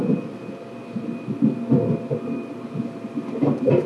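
Seibu 2000 series electric train heard from inside the car: muffled, irregular low thumping and rumbling, with a faint steady whine above it.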